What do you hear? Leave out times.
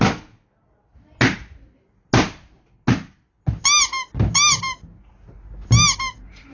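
Latex balloons bursting one after another with sharp pops as they are jabbed with a pencil, about seven in all.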